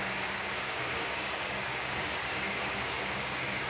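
Steady background noise: an even hiss with a low, steady hum.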